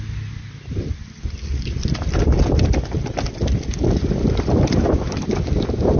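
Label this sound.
wind noise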